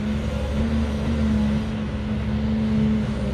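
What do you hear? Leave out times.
Cat 336 Next Gen excavator's diesel engine running steadily under load, with its hydraulic whine rising and falling in pitch several times as the boom and bucket swing through dig-and-dump cycles.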